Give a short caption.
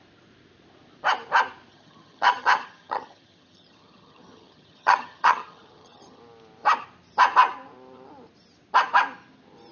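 A dog barking repeatedly: about two dozen short barks at irregular intervals, often in quick twos and threes.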